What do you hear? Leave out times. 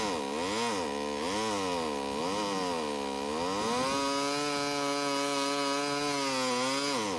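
Chainsaw cutting through a tree limb, its pitch rising and falling over and over as it works through the wood.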